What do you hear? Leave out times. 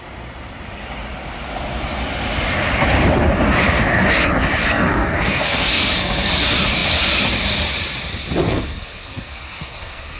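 An electric multiple-unit train running in alongside the platform. Its wheel and motor noise builds to a loud rushing sound with a high whine over it.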